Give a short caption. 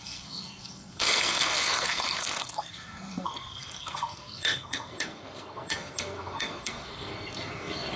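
Boiled duck eggs being cracked and peeled by hand in a bowl of water.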